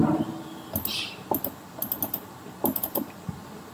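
Scattered clicks of a computer mouse and keyboard keys, about ten in all, coming irregularly.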